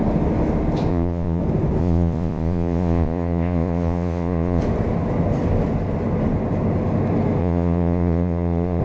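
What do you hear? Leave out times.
City bus engine and road noise heard from inside the passenger cabin while the bus drives along: a steady, loud drone.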